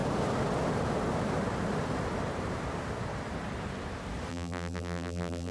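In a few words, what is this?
ocean waves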